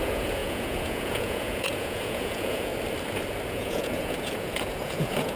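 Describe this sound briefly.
Mountain bike rolling along a dirt singletrack: steady tyre-on-dirt and rushing noise, with a few sharp knocks and rattles as the bike goes over bumps.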